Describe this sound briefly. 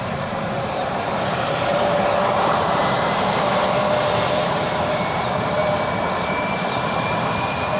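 Boeing 767 airliner's jet engines heard from a distance on approach: a steady rushing noise with a faint engine whine that slowly rises in pitch.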